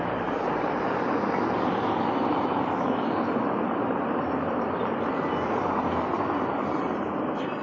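Steady outdoor street noise: a car's tyres rolling over a cobbled street, an even hiss with no sudden events.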